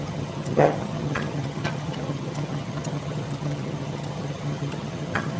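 Real-wood fire in a fireplace crackling faintly, with scattered small pops and snaps, the loudest about a second in.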